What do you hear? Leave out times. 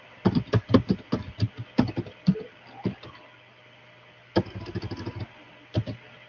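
Typing on a computer keyboard in four short bursts of keystrokes with pauses between, over a steady low hum.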